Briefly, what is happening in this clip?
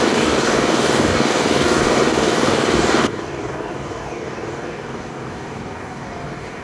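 Diesel engines of MHU-83 munitions lift trucks running steadily with an even knocking rhythm.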